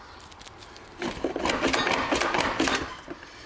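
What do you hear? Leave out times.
A run of knocks and scrapes.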